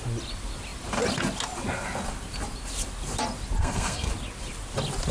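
A few sharp knocks and clicks with some rustling as a man shifts his weight from a wheelchair onto a small tractor's seat with a helper's assistance.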